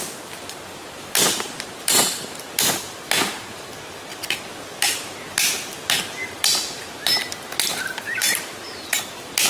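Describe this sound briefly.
A cleaver chopping again and again into a giant sea snail's thin shell on a wooden chopping block, cracking it apart.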